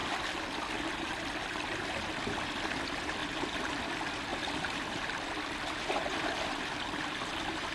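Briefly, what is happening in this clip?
Shallow spring-fed stream flowing steadily over a forest floor, a constant even rush of water with no separate splashes.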